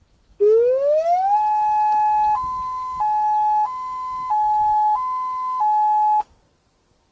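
Homemade Bluetooth-speaker siren playing a Federal Signal hi-lo tone. About half a second in, a tone slides up to a steady pitch, then two pitches alternate high-low, each held about two-thirds of a second. The tone cuts off suddenly near the end as the Bluetooth connection drops.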